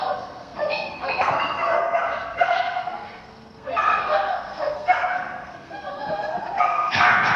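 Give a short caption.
Dog barking repeatedly, in a string of short, high calls, while running an agility course.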